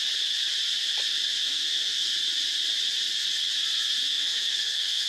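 Steady high-pitched chorus of insects, an unbroken shrill chirring that does not change.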